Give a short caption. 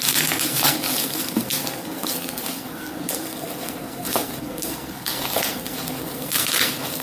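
Plastic bubble-wrap packing crinkling and crackling in irregular bursts as it is pulled apart and unwrapped by hand.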